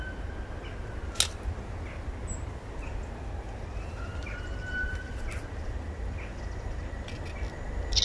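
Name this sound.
bird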